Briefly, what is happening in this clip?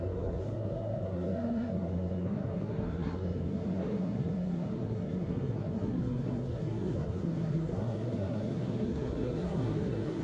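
A pack of dwarf race cars running on a dirt oval, their motorcycle engines revving steadily, with pitches rising and falling as the cars work through the turn.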